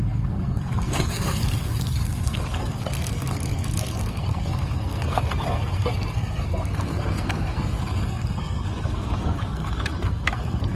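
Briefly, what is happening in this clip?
Wind rumbling steadily on the microphone over water lapping at the shore.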